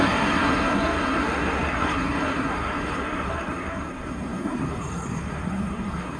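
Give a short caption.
Level-crossing warning bell ringing, a steady pulsing high ring.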